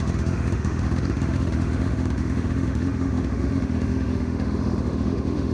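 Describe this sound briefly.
2007 Suzuki Hayabusa's 1299 cc inline-four idling steadily through an RLS Cycles shorty exhaust.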